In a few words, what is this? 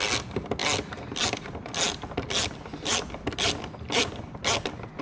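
ratchet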